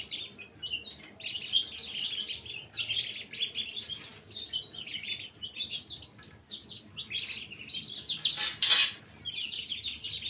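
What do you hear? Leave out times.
Chicks and ducklings peeping without pause: a dense stream of high, rapid chirps.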